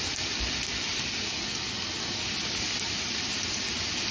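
Potatoes frying in oil in a skillet: a steady sizzle with a few small pops.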